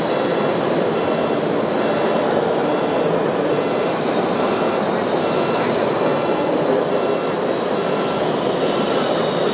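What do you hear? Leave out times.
Steady background noise of a busy exhibition hall.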